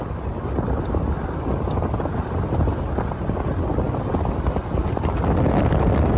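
Wind buffeting the microphone over the low rumble of a car driving along a paved road, growing louder for a moment about three-quarters of the way through.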